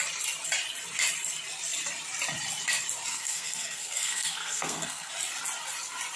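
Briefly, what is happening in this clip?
Ground masala paste being emptied from a stainless-steel mixer-grinder jar into a pan of frying chicken: a soft steady sizzle with scattered light metallic clicks and taps from the jar and utensils.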